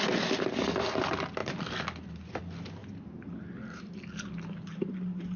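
Paper food packaging rustling and crinkling while fries are handled, then close-up chewing of McDonald's french fries with soft crunches and mouth clicks.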